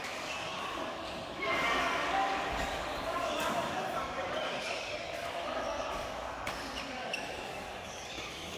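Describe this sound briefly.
Badminton rally sounds in a large echoing hall.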